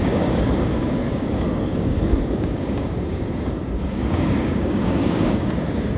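Wind buffeting the microphone over the steady rush of ocean surf, a low rumbling noise with no pauses.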